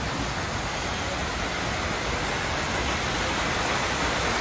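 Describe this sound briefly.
Water falling and splashing at a working water wheel, a steady even noise.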